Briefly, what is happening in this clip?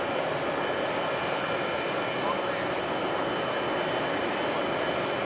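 Distant voices and calls of football players and coaches on an open field over a steady low outdoor drone.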